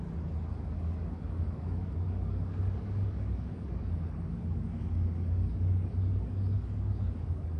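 Low, steady rumble and hum of a train's diesel locomotive, growing louder in the middle and easing near the end.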